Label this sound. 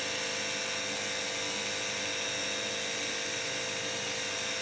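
pressure washer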